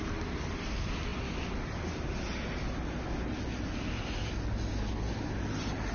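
Outdoor street ambience: a steady low rumble of wind and distant traffic, with faint scuffs of footsteps on paving stones.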